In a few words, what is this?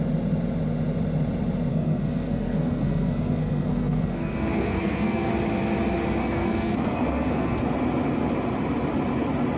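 backhoe engine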